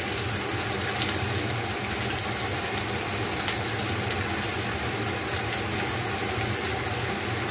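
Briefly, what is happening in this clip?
Pork chops sizzling in a frying pan over a gas burner, a steady crackling hiss over a constant low hum.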